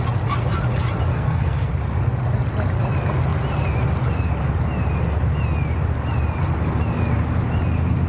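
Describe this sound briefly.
Bass boat's outboard motor running at low throttle, a steady low hum, as the boat is driven in slowly.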